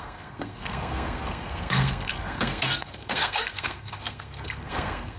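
A spoon stirring and scraping through curry in a steel plate, with scattered clinks against the metal, the sharpest about two seconds in.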